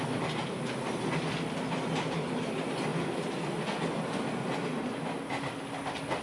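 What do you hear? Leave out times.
In-car running sound of a Jōmō Electric Railway train, an ex-Keio Inokashira Line electric car.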